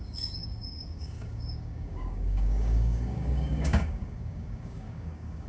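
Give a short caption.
Nagasaki streetcar running, heard from inside the cab.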